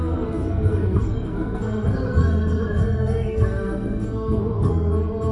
Sanmin St., Hualien City - Funeral
Funeral, Chanting voices, Traffic Sound
Binaural recordings
Zoom H4n+ Soundman OKM II